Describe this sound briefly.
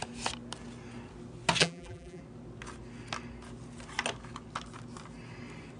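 Plastic Blu-ray cases and their cardboard slipcovers being handled: scattered sharp clicks and knocks of the cases.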